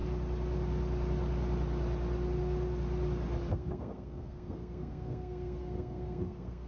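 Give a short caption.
Wheeled excavator's diesel engine running at a steady speed with a constant hum, briefly dipping in level a couple of times.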